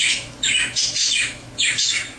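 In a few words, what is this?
cat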